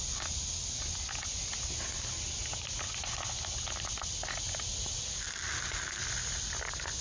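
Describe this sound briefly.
Insects droning steadily at a high pitch.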